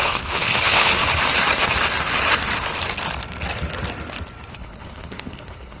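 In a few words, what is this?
plastic sheet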